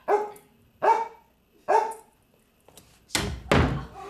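A dog barks three short times, about one bark every 0.8 s. Two heavy thumps follow near the end.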